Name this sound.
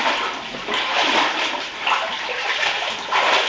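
water splashing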